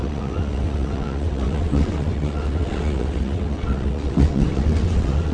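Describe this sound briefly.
R46 subway train running at speed, heard from on board: a steady low rumble with irregular clicks and clacks of the wheels over the rail joints.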